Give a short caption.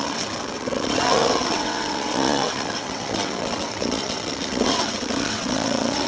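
Dirt bike engine revving up and down under load on a steep, rocky trail, the pitch repeatedly rising and falling with throttle.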